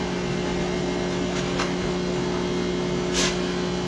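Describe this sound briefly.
Steady electrical hum of the powered-up CO2 laser cutter.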